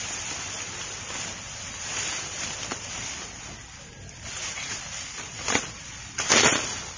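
Hand sickle cutting through handfuls of ripe rice stalks, with dry rustling of the straw. The cuts come as short, sharp bursts, the loudest two near the end about a second apart.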